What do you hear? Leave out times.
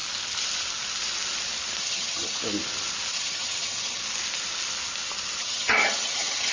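Hot links and a tater-tot hash with onion and bell pepper sizzling on a hot flat-top griddle.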